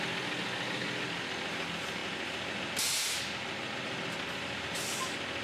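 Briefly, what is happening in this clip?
Semi-truck tractor's diesel engine running as the truck creeps forward, growing louder as it comes closer.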